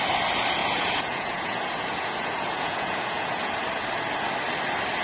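Ocean surf: a steady rushing wash of breaking waves and whitewater, its upper hiss shifting slightly about a second in.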